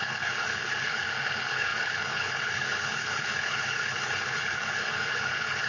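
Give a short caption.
Wood lathe running steadily with a constant high-pitched whine over its motor hum.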